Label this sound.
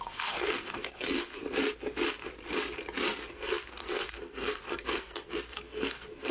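eating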